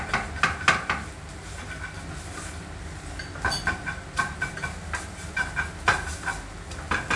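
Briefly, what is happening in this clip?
Spatula scraping and knocking against a metal frying pan while noodles are stir-fried, in irregular runs of clicks with a slight ring, over the steady low rush of a lit gas stove burner.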